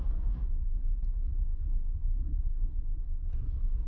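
Low steady rumble of a vehicle driving on the road, towing a trailer loaded with boats.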